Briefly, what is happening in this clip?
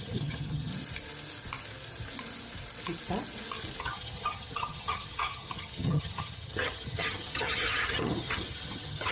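Chicken and vegetables sizzling as they are stir-fried in a wide metal pan.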